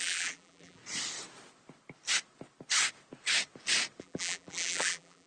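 Stylus strokes on a tablet screen as shading is brushed in: about nine short rubbing strokes, a few of them longer, with faint taps in between.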